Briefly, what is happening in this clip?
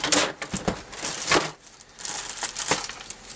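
Small hard parts clinking and rattling as someone rummages through them by hand while searching for a part, in irregular bursts of clatter.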